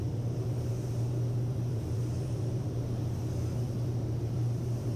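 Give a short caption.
Paint booth ventilation fans running with a steady low rumble, under the hiss of a compressed-air paint spray gun spraying a car door.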